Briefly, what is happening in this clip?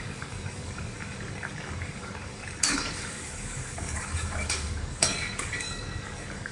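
Perforated steel slotted spoon scraping and clinking against an iron kadhai as fried vadi are lifted out of hot oil, with a faint sizzle of the frying oil underneath. Several separate scrapes and clinks.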